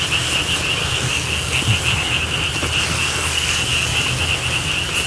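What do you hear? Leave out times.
A steady chorus of frogs: a continuous, finely pulsing high trill over a low hum, broken by a few sharp clicks.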